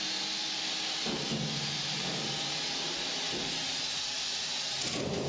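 Steady, loud hiss of air rushing inside an aluminum tank being pumped down to a partial vacuum by a vacuum cleaner and blower. The person inside takes it to mean a slight leak.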